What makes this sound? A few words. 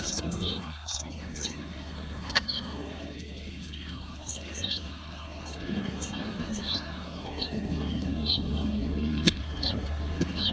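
birds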